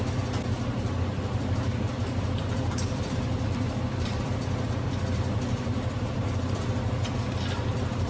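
Steady low mechanical hum of a running motor, with a few faint light ticks.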